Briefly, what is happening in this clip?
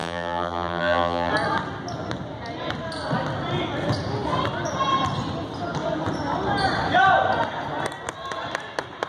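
Basketball dribbled on a hardwood gym floor under the chatter and calls of players and spectators.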